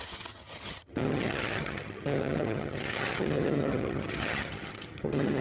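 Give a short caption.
Fireworks going off.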